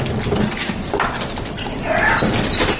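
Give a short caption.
A dog nosing and poking at a small fish pond: scattered sharp knocks and scuffles.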